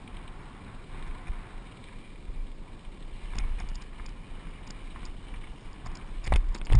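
Fuji hardtail mountain bike rolling down a dirt trail, heard from a handlebar-mounted camera: a steady rumble of tyres and wind on the microphone. Light rattling clicks start about three and a half seconds in, and near the end come two hard thumps half a second apart as the bike jolts over bumps.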